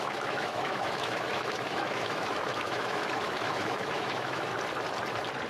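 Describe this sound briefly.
Large aluminium pot of sliced beef simmering in brown broth, bubbling and crackling steadily while a metal ladle stirs it.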